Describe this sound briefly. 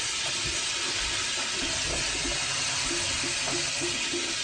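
Water running from a kitchen tap into a stainless steel sink and splashing as the sink and sponge are rinsed.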